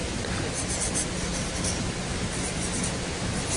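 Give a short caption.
Marker pen writing words by hand: faint, scattered scratchy strokes.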